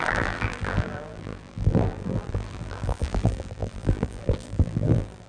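Applause and voices fading out over the first second, then a string of irregular knocks and rubbing thumps from a clip-on lapel microphone being handled and unclipped, loudest about two seconds in and again near five seconds. The sound cuts off abruptly just before the end.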